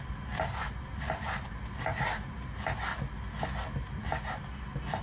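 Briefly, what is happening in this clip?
Kitchen knife slicing fresh ginger into matchsticks on a wooden cutting board.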